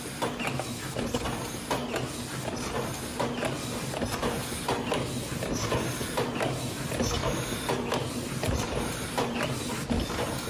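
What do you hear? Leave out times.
Paper takeaway box forming machine running at production speed. Its mechanism clacks and knocks rapidly and continuously over a steady machine hum.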